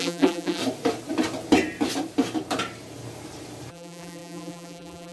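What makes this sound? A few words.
spoon in pot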